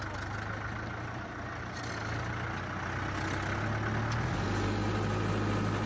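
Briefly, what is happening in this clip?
Swaraj 843 XM tractor's three-cylinder diesel engine running steadily, in several cuts.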